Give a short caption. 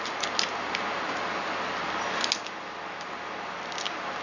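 Mantis shrimp shells being cracked and peeled apart by hand: irregular crisp cracks and snaps, a few of them close together, over a steady background hiss.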